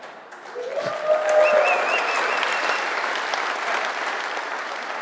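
Audience applauding: clapping starts about a second in, swells quickly, then slowly dies away.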